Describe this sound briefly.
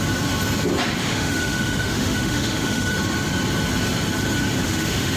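Hyd-Mech H-14A horizontal band saw running and cutting through a bundle of metal stock.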